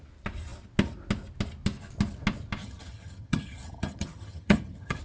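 Chalk writing on a blackboard: a quiet string of sharp taps and short scratches as the strokes go down, two or three a second.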